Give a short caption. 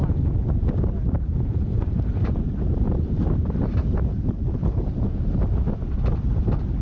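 Heavy wind buffeting the microphone over water rushing along the hull of a racing sailboat heeled over and sailing upwind. Short voices break through a few times.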